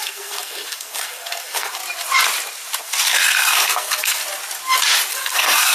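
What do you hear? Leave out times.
Wooden Flying-8 handloom being worked.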